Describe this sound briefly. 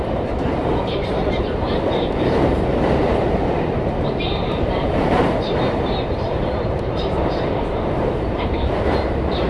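Running noise of a JR 223 series electric train at speed, heard from inside the car: a steady rumble with clicks from the rails as it crosses a steel truss bridge.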